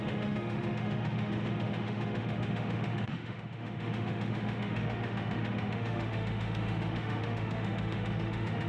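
Case backhoe loader's diesel engine running steadily as the backhoe digs, heard from inside the cab. The level dips briefly about three seconds in.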